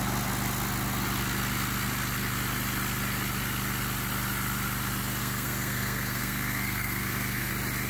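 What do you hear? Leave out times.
Engine-driven pressure washer running steadily under the hiss of its turbo-nozzle water jet as it strips old paint from a garage door.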